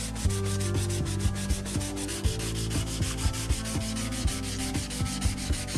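Hand sanding of bare rusty steel tricycle parts with an abrasive pad: quick, even back-and-forth rubbing strokes, about six a second, that stop just before the end.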